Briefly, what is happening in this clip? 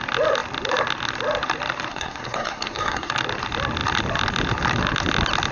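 Hand-cranked recumbent handcycle rolling along asphalt, its chain and drivetrain rattling and clicking over steady tyre noise.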